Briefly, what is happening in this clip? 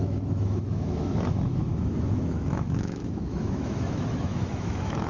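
Motorcycles, including a trike, riding past one after another, their engines making a steady, loud mixed noise.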